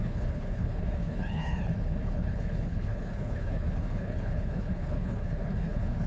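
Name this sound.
cat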